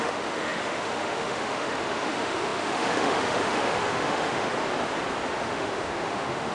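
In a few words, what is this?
ocean waves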